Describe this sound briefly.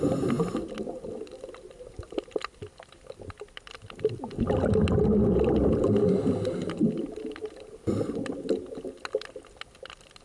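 Underwater sound on a coral reef.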